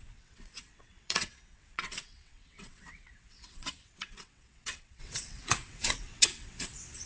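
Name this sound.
chopping tool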